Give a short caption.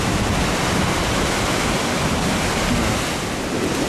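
Ocean surf breaking and washing in a continuous, loud wash of noise, with wind rumbling on the microphone.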